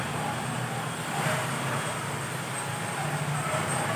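Steady low background hum under a faint even hiss, with no distinct events.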